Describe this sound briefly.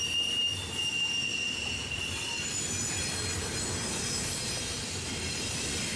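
Double-stack intermodal freight train rolling past: a steady rumble and clatter of wheels and railcars.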